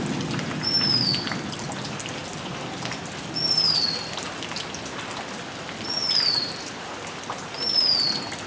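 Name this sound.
rain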